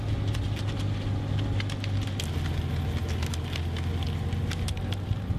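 Steady low hum of a slow-moving vehicle's engine that drops slightly in pitch about two seconds in, over a fast, irregular clatter of sharp clicks from rollerski pole tips striking the asphalt.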